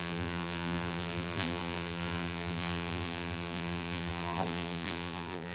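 Stuffed freshwater snails grilling over a fire, sizzling steadily, with a few sharp pops and crackles, the loudest about four and a half seconds in.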